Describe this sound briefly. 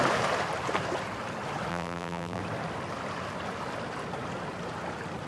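Moving water.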